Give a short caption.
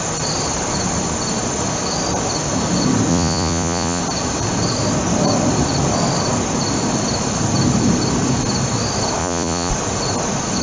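Chorus of insects in the woods: a steady high-pitched drone with a separate repeating chirp at a lower pitch running through it.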